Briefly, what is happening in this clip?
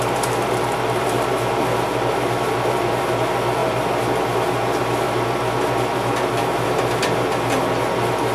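Steady machine hum, like a fan or air-conditioning unit running in a small room, with a few faint clicks from laptop keys being typed on.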